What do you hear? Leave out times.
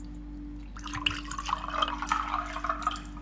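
Liquor poured from a bottle into a cut-crystal glass tumbler.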